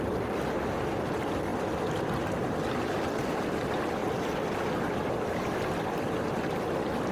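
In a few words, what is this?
water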